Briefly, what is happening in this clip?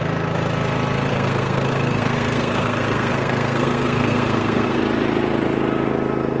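A mower's engine running steadily.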